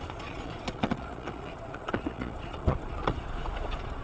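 Inside a stationary car: a low steady hum with a few scattered, separate small clicks and knocks.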